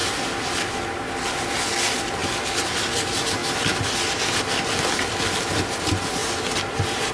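Paper towel rubbing paint off a plastic palette lid, a soft steady scrubbing with a couple of small clicks.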